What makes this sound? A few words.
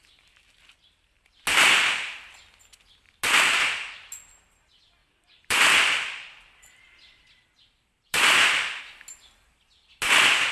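gunshot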